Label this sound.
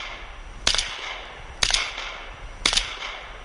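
shotgun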